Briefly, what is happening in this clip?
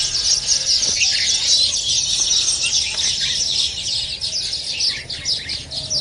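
A colony of baya weavers chattering, many birds chirping rapidly at once.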